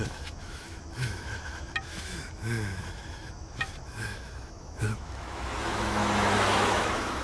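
Slow tapping of a walking cane and shuffling steps on pavement over a low steady street rumble, with a few brief falling groans from an elderly man. Over the last couple of seconds a rising whoosh swells up.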